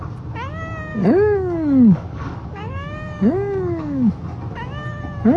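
Tabby cat yowling: three long, drawn-out meows a second or two apart, each rising and then falling in pitch.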